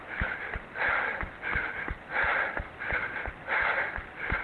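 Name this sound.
breathing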